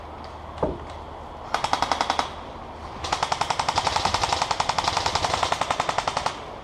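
Airsoft gun firing on full auto: a short burst of rapid, evenly spaced shots about two seconds in, then a longer burst of about three seconds. A single sharp click comes just under a second in.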